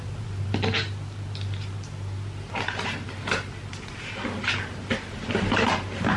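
Makeup palettes and cases being handled and set down on a table: a string of small clicks, taps and knocks, closer together in the second half, over a steady low hum.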